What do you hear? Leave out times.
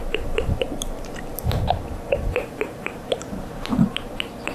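Close-miked wet mouth sounds.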